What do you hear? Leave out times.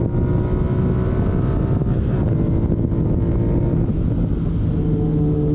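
Royal Enfield Continental GT 650's 648 cc parallel-twin engine under way.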